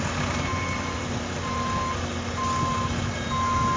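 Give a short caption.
2003 Mack CV713 Granite concrete mixer truck's diesel engine running as the truck drives about.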